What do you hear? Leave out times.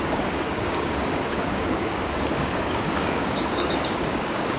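Shallow mountain river flowing with a steady rushing hiss.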